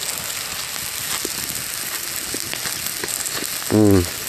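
Steak sizzling on a hot cast iron skillet: a steady hiss with small crackles and one sharp pop a little past halfway.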